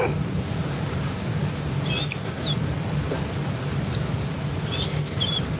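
Two brief, high bird-like chirps about three seconds apart over a faint steady hum. A short laugh sounds right at the start.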